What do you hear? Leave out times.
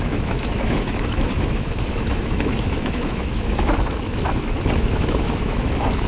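Wind rushing over an action camera's microphone during a fast mountain bike descent, with the tyres rolling over loose dirt and rocks and scattered small clicks and rattles from stones and the bike.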